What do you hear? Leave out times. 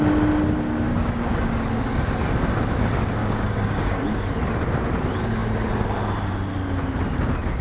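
Triumph Tiger 800 XCx's inline-three engine accelerating through the gears.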